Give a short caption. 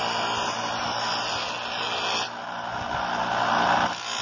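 Bench grinder motor running with a steady hum while the edge of a white boomerang blank is ground on its abrasive disc. The grinding noise rises and falls as the piece is pressed on and moved. This is the pre-finishing pass that takes off imperfections before the boomerang is shaped.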